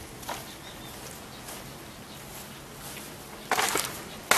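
Two crunching footsteps on dry grass and leaves near the end, about a second apart, over a low steady background.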